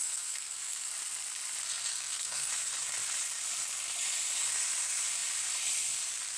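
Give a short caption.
Salt-crusted Pacific saury frying in a pan.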